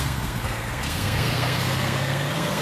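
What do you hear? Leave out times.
A car engine pulling away, its pitch rising with each push of revs.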